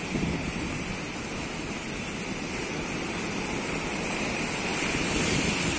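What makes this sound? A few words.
ocean waves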